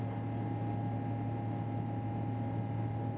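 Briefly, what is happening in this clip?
Boeing 777-300 cabin noise in flight: the jet engines and rushing airflow make a loud, unchanging drone with a deep hum and a thin steady whine above it.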